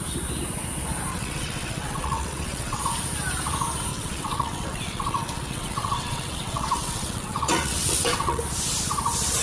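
A bird calling over and over, a short note about every two-thirds of a second, all at the same pitch. Two sharp knocks come near the end, over a steady low outdoor hum.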